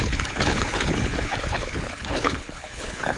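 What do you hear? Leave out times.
Commencal Meta Trail 29 mountain bike rolling over rocky ground: tyres grinding on stones with many quick rattling knocks from the bike, and wind buffeting the microphone.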